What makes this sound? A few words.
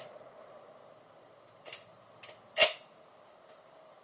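gunshot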